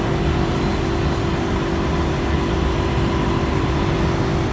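Steady mechanical hum and low rumble with a constant low drone, unchanging throughout.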